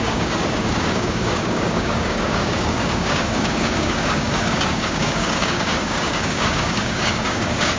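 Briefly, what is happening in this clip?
Gleaner combine harvesting corn at close range: the engine and machinery run steadily with a low hum, under a dense crackling rattle of dry stalks being pulled into the corn head.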